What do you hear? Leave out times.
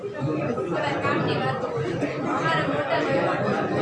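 A roomful of students chattering at once, many overlapping voices with no single speaker standing out.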